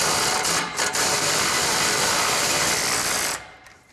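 Cordless ratchet with a 15 mm socket running down the nut of an exhaust band clamp: a short run, a brief break about a second in, then a longer steady run that stops shortly before the end. The clamp is only being snugged, not fully tightened.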